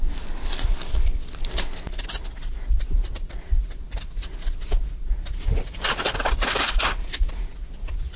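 Iron-on vinyl pieces on their clear plastic carrier being picked up and pressed by hand onto sweatshirt fabric: scattered small clicks and rustles, with a denser crinkling of the plastic about five and a half seconds in that lasts over a second.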